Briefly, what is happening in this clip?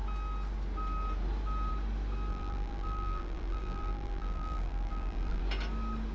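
Reversing alarm beeping in a steady repeating pattern over the low, steady drone of the heavy vehicle's engine as the 130-ton grain mother bin is backed up, with a few sharp knocks and clanks.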